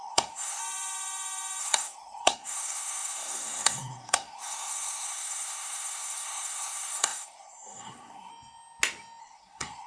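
Electric motors of a 1:14 RC Liebherr LR 634 tracked loader model running in three steady high-pitched buzzes of one to three seconds each, every run starting and stopping with a sharp click. Scattered softer clicks follow near the end as the model sits still.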